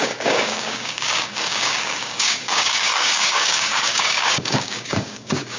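Napa cabbage being handled by hand, its crisp leaves crunching and crackling, densest through the middle, with a few sharp knocks near the end.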